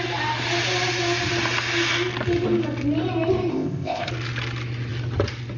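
Dry quinoa grains poured from a bag into a glass measuring cup: a steady granular hiss that is strongest for the first two seconds or so, then thins out and trails off as the pour ends.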